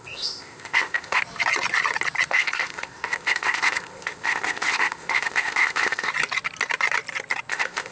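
Stainless-steel balloon whisk beating raw eggs in a plastic bowl, its wires clicking rapidly against the bowl's side. The whisking starts about half a second in.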